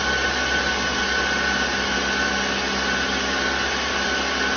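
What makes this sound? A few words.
CNC mill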